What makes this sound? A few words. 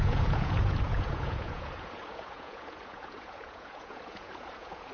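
rushing noise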